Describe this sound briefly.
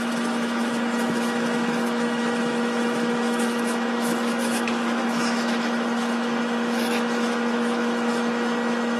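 A steady electrical hum, one low tone with fainter higher overtones that never changes.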